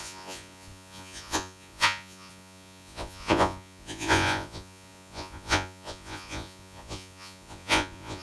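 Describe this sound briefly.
Metal fork clinking and scraping against a bowl as a tuna ball is turned in beaten egg: irregular taps and clicks with quiet gaps between them.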